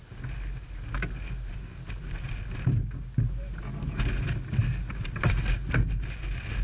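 Side-by-side UTV engine idling with a steady low rumble, wind buffeting the microphone, and several sharp knocks, the loudest about two and a half and five and a half seconds in.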